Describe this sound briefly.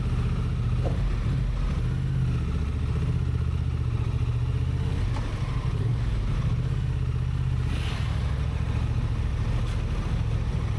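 Honda Transalp XL750's parallel-twin engine running as the motorcycle rides along, heard as a steady low rumble under a haze of wind and road noise.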